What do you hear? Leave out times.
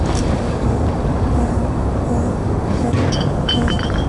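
A low, steady rumble of night street ambience.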